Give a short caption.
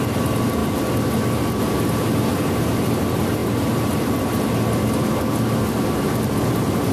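Combine harvester running steadily as it cuts soybeans: an even engine and machinery drone with a few faint steady tones over it.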